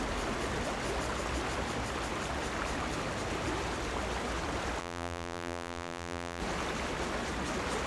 Stream, Cicada sounds, Traffic Sound
Zoom H4n+Rode NT4 ( soundmap 20120625-6)
25 June, 10:14